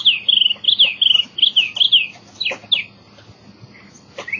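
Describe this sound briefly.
A songbird singing a long run of varied phrases.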